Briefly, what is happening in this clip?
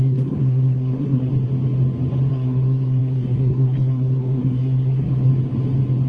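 Steady drone of an ATR 72 turboprop's engines and propellers, heard inside the passenger cabin, running at an even, unchanging pitch while the aircraft waits on the runway before take-off.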